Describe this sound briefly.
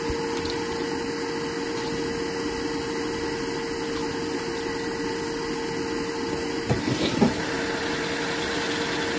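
Steady machine hum with a constant tone.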